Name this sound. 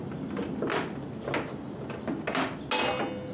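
power cord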